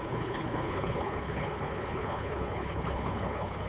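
1989 White/GMC Autocar roll-off truck's diesel engine running steadily.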